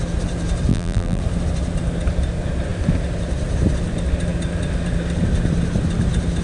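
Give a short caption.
Steady low rumble of motor traffic with a low engine hum running under it, from the freeway bridge close by.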